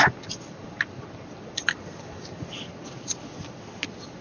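Metal knitting needles ticking faintly and irregularly against each other as stitches are worked, about eight light clicks over a few seconds. A short breathy sound comes at the very start.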